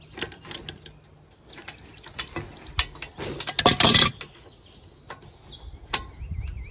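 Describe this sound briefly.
Metal clicks, clinks and knocks as the steel clamp brackets and frame of a chainsaw mill are handled and adjusted.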